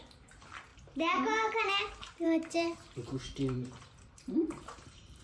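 Wet squelching of hands kneading marinated chicken pieces in a steel bowl, under a high-pitched voice making several short vocal sounds that the transcript does not pick up as words.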